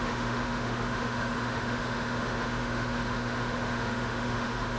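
Steady electrical hum of a running machine: a low drone with a fainter, constant high whine above it.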